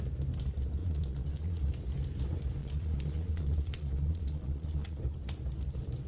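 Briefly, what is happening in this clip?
Wood fire burning.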